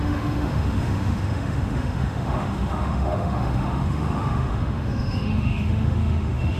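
Steady road traffic rumble from a busy street.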